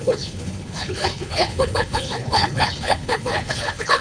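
A young child laughing in repeated fits of giggles, short bursts of 'ha-ha' following each other quickly.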